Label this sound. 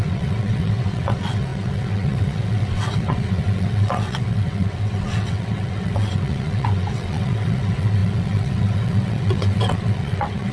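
kitchen knife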